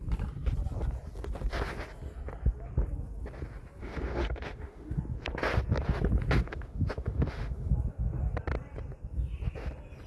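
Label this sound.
wind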